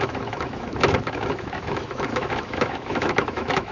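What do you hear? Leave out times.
Bicycle in motion.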